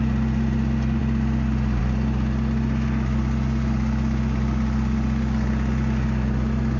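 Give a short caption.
John Deere 450's diesel engine idling steadily.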